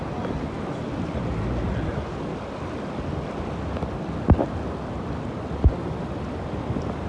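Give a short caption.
Shallow river water rushing steadily over rocks around wading legs.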